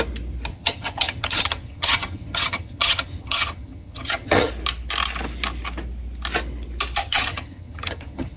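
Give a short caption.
Hand ratchet clicking as it runs bolts snug on an aluminum thermostat housing.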